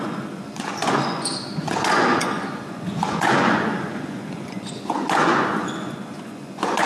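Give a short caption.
Squash ball being struck by rackets and hitting the walls of a glass show court in a long rally.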